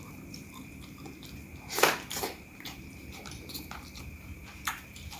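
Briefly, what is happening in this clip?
Eating sounds: chewing.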